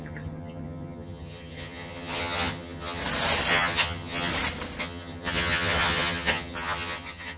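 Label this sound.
pouring liquid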